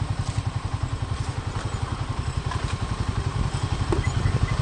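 Royal Enfield Himalayan 450's single-cylinder engine and exhaust running steadily with an even, rapid beat.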